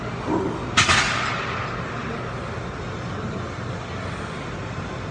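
A single loud metallic clang about a second in, ringing on for a moment: weights being set down or knocked together. It sounds over the steady room noise of a weight room.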